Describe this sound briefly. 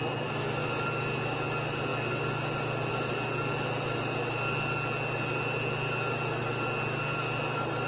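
Commercial spiral dough mixer running steadily, its hook working flour and water into a rough, shaggy dough in a steel bowl. A constant motor hum with a steady high whine above it.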